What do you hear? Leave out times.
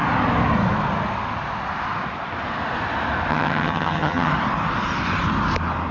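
Motor vehicle on the road, with a low engine hum under a steady rush of wind and road noise that swells and eases a little.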